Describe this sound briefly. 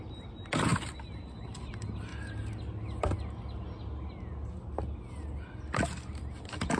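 Axe blows splitting knotty, crotchy red maple firewood rounds: about sixteen sharp chopping strikes at irregular intervals, some coming in quick pairs as the wood cracks apart.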